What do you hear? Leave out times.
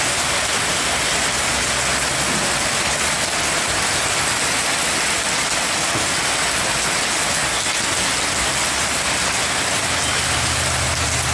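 Heavy rain pouring steadily, a dense even hiss.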